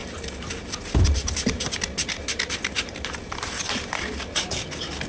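Scissors snipping through a sheet of paper: a run of soft, short cuts, with one dull thump about half a second in.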